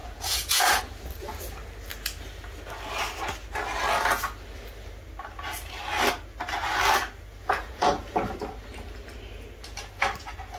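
A pencil scratching marks onto wooden boards while a folding ruler slides and knocks against the wood: several short scratching strokes, with a few sharp clicks in between.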